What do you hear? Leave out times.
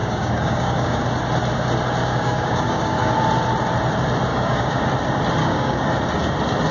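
Volvo B7TL bus's 7.3-litre Euro III diesel engine running steadily, with a faint whine that comes and goes.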